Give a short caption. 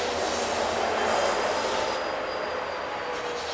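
BNSF coal train's freight cars rolling away on the rails, the rumble fading. Thin wheel squeals run over the rolling noise and drop slightly in pitch as the train recedes.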